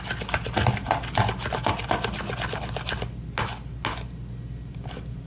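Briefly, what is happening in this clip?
Plastic spoon stirring thin, runny slime in a plastic bowl.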